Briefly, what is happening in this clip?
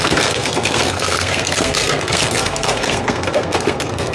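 Clear plastic wrap crinkling and crackling in a quick, continuous run of small clicks as a plastic-wrapped box is pulled up out of a paper gift bag.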